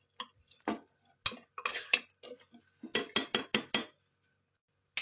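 Metal spoon stirring in a pressure cooker pot of chicken in spiced water, clinking and knocking against the pot's metal sides. Scattered clinks, with a quick run of about six knocks a little past the middle.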